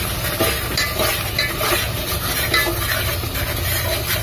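Metal spoon stirring spice powders into a masala frying in oil in an aluminium pot, scraping with a few sharp clinks against the pot over a steady sizzle.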